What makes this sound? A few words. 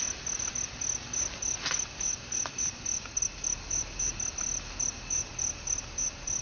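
insect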